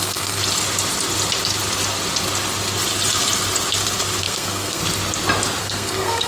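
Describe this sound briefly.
Potato and cabbage pakoras in gram-flour batter deep-frying in hot oil in a karahi: a steady sizzle with frequent small pops and crackles.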